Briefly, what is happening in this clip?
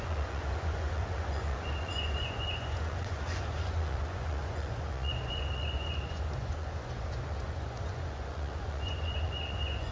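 Outdoor ambience.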